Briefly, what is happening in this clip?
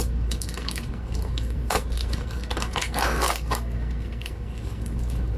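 Plastic hot sauce sachets crinkling as they are fingered and picked up off a cardboard pizza box.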